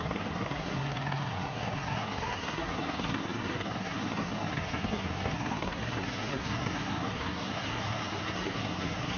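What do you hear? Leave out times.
AH-64D Apache attack helicopter flying a manoeuvre display overhead: the rotor and twin turboshaft engines give a steady, unbroken noise throughout.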